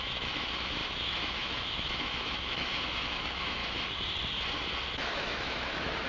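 Steady hissing rush from the steam locomotive Pere Marquette 1225 as it is fired up, changing in tone near the end.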